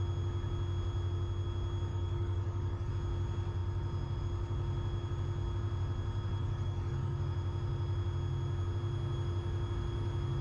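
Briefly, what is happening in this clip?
EMD SD40-3 diesel-electric locomotive running under power.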